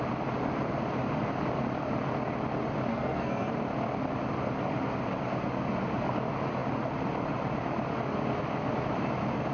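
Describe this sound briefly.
Il-14's right-hand Shvetsov ASh-82T radial engine running steadily with its propeller turning, on a ground test run after the engine's oil cooler was replaced.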